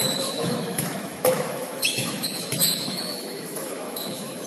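Basketball bouncing on a hardwood court a few times at uneven intervals, with short high sneaker squeaks in a large echoing gym.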